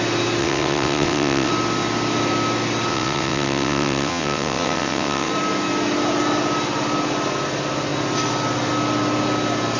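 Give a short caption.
Steady hum of industrial machinery on an aluminum bar induction heating and forging line, with a thin high tone held over a lower drone.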